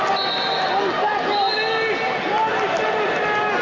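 Crowd in a large arena yelling during a wrestling bout, many voices shouting at once with no one voice standing out.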